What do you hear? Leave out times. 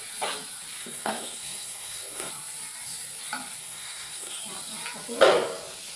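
Wooden spatula scraping and knocking against a metal wok as chopped beef offal is stirred, over a steady sizzle of frying.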